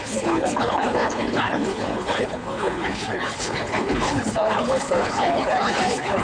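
Indistinct chatter of several overlapping voices from spectators and players. A loud, close shout comes right at the end.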